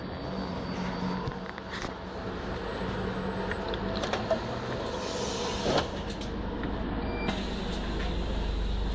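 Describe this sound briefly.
London bus engine running at close range as the bus stands at the stop.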